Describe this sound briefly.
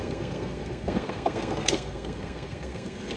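Snow plow truck driving and pushing snow, its engine running and the blade scraping through the snow.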